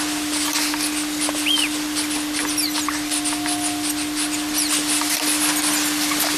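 Hot tip of an electric wood-burning pen crackling faintly against mahogany as it burns in letters: scattered tiny clicks and short squeaks over a steady electrical hum, with one sharper click about five seconds in.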